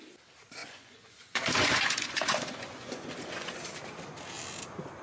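A brief, loud rattling clatter about one and a half seconds in, followed by steady background noise.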